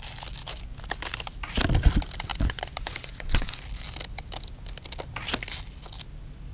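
Paper crinkling and rustling with sharp crackles and a few soft thumps, stopping about six and a half seconds in.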